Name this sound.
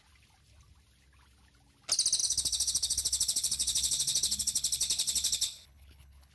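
katydid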